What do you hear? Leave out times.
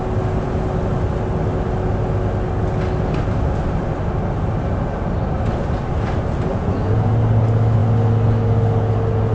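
Volvo B7RLE city bus heard from inside the cabin.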